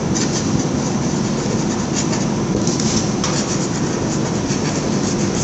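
Marker pen writing by hand on paper: faint, short scratchy strokes of the tip across the sheet, with one light tap about halfway through.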